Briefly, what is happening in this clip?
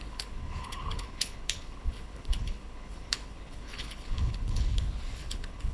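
Scattered light plastic clicks and taps as the Lenovo ThinkPad T61's case pieces are handled and pressed into place during reassembly.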